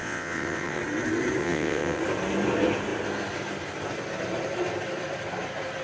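Model railway train, coaches hauled by a Pannier tank locomotive, rolling along the track: a rumbling with a wavering hum that swells about two and a half seconds in and then slowly eases off.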